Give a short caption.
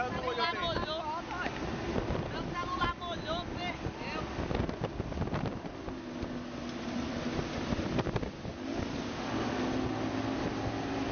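A motorboat's engine running at speed under heavy wind noise on the microphone, with water rushing past the hull.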